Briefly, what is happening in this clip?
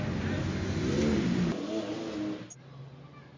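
An engine revving.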